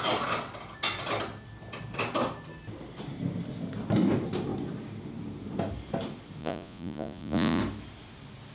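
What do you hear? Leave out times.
Hands at work on a canoe hanging on folding steel wall brackets: irregular scraping and rustling, with several sharp knocks in the later part, the last two the loudest.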